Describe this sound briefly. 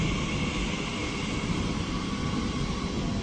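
An electric Transilien multiple unit, a Z 50000 Francilien, approaches and runs in close on the near track.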